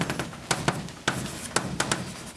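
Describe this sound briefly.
Chalk writing on a blackboard: a quick, irregular run of sharp taps and short scrapes as each stroke is made.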